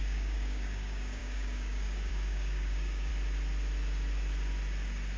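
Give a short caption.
Honda Civic hatchback's four-cylinder engine idling steadily, with a deep low rumble.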